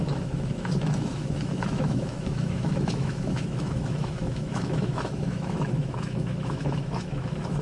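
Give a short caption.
Old washing machine running: a steady low rumble with irregular clicks and knocks over it.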